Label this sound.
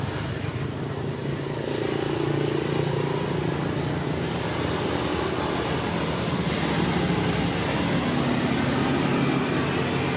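engine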